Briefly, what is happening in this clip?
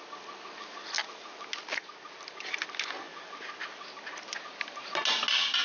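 Kitchen clatter of a pan and utensils: scattered clicks and knocks.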